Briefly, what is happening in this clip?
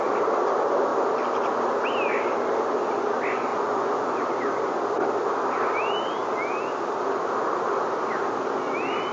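Steady rushing outdoor background noise.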